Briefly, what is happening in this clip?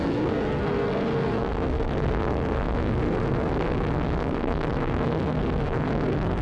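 Syma X5C quadcopter's small motors and propellers buzzing loudly as heard from its onboard camera, the whine wavering in pitch while it holds against the wind, with wind rushing over the microphone.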